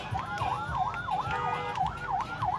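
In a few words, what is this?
siren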